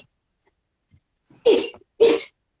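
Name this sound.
exhaling breath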